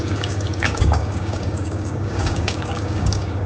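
Silicone spatula stirring crushed biscuits through a thick chocolate mixture in a glass bowl: faint wet squelches with a few light clicks of the spatula against the bowl.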